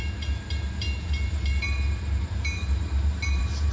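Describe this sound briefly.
Freight train with EMD diesel locomotives.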